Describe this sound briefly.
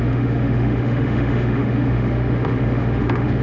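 A steady kitchen hum with a low electrical buzz.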